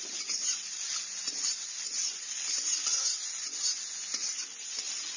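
Chopped leafy greens sizzling in hot oil in a kadai, with a steady hiss, while a flat spatula repeatedly scrapes and turns them against the pan.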